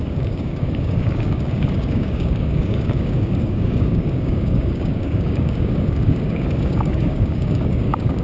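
Steady, loud low rumble of wind buffeting the camera microphone and mountain-bike tyres running over a gravel dirt road. Two brief faint squeaks come in the second half.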